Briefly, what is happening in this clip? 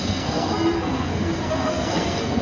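Iyotetsu 700 series electric train pulling slowly into the platform: its wheels squeal with thin high tones on the curve over a steady low rumble.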